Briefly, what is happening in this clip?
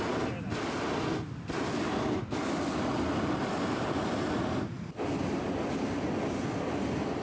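Hot-air balloon being inflated: a steady loud droning.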